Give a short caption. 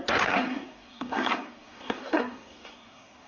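Knocks and clatter of capacitors and other objects being handled and set down on a tabletop.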